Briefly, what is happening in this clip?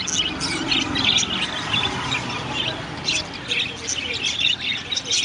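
A flock of budgerigars chattering and warbling, a dense, continuous stream of overlapping chirps.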